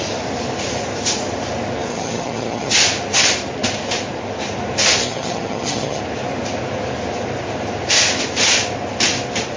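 A paper kite rustling in short crackly bursts as it is tugged about on its string, five or so times, over a steady low hum.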